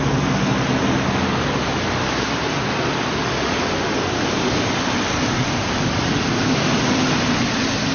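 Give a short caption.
Road traffic on wet asphalt.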